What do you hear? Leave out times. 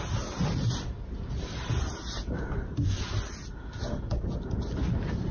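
Hands rubbing and sweeping across a large diamond painting canvas under its plastic cover film, smoothing it flat in several strokes, with a few soft thumps against the table.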